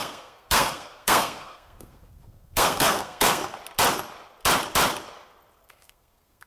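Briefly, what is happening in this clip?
HK USP pistol firing a long run of shots on a USPSA stage, in quick pairs and rapid strings with brief pauses between strings.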